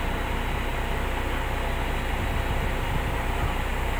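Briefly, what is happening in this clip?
Heavy diesel engine running steadily at idle, a constant low hum with no change in speed.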